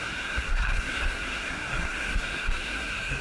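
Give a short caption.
Wind buffeting the microphone in irregular low thumps, with footsteps on a stony path. Under it runs a steady high-pitched drone and hiss.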